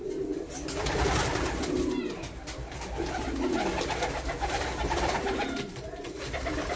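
Homing pigeons cooing, several coos overlapping one after another without a break.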